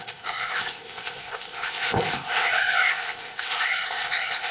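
Kitten mewing: a series of short, high mews, each rising and falling in pitch. A sharp knock about one and a half seconds in is the loudest sound.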